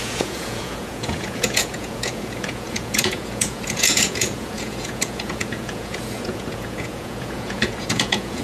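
Light plastic clicks and taps of toy missiles being slotted into a Transformers figure's plastic cannons, coming in small clusters.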